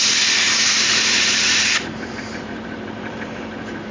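Airbrush spraying weathering paint, a steady hiss of air and paint that cuts off sharply about two seconds in as the trigger is released. A faint steady hum carries on afterwards.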